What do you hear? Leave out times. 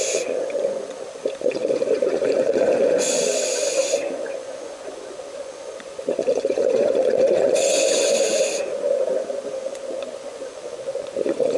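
Scuba diver breathing through an open-circuit regulator underwater.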